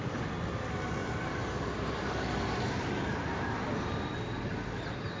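Steady outdoor background noise, a rumble and hiss with no distinct events, swelling a little near the middle.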